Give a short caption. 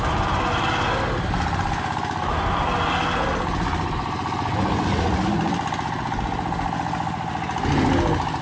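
Small electric gear motor of a homemade toy tractor running steadily with a constant whine, broken by a few sharp clicks.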